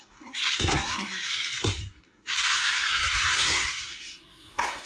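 Plastic toy vehicle wheels rolling on a hard floor with a whirring, ratcheting rattle, in two stretches with a sharp click between them.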